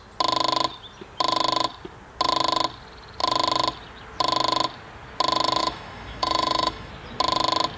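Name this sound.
crossing bell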